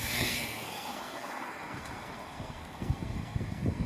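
Wind buffeting the microphone: irregular low rumbling gusts over a steady rush of open-air noise, the gusts growing stronger in the last second or so.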